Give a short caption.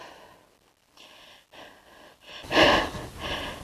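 A rider breathing hard, out of breath from the exertion: a series of faint, quick breaths with no voice.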